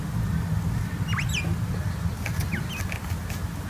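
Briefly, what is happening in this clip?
Quail giving soft, short chirps now and then.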